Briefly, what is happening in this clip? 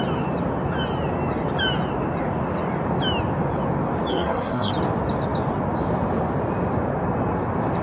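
Birds calling over a quiet, steady low rumble of distant city noise.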